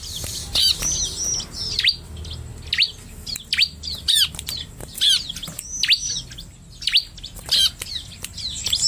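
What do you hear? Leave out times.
Bar-winged prinia (ciblek) singing: quick runs of sharp, high chirps, each falling in pitch, broken by short pauses, with scattered sharp clicks between them.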